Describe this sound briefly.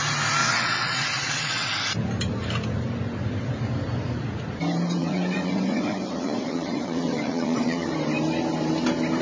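Heavy machinery engines running in several short cut clips.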